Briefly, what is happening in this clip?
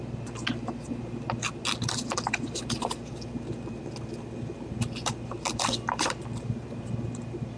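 Folded paper hexaflexagon being flexed by hand: irregular crinkling and crackling of the paper as it is folded and turned, over a steady low hum.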